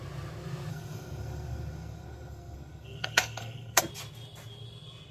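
A few sharp clicks and light taps of small hard objects being handled during a laptop hinge repair, over a low steady rumble.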